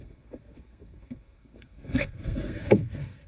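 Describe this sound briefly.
Plastic seat-belt buckle clip being fitted onto the belt webbing by hand.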